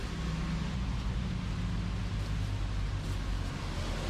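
Road traffic going by close at hand, with the steady low hum of vehicle engines.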